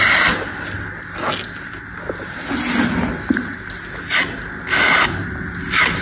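Spatula scraping epoxy grout across floor tiles, gathering the excess and pressing it back into the joints, in several short strokes with pauses between.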